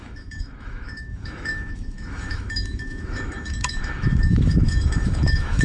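A small bell jingling steadily, with one sharp click near the middle. Rustling through dry grass and footsteps grow louder over the last couple of seconds.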